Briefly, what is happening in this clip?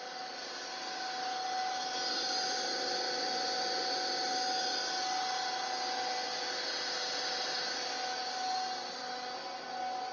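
Paul O. Abbe RB 135 ribbon blender's electric drive motor running steadily: a constant machine whine made of several steady tones.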